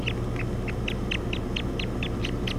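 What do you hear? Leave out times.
Osprey calling.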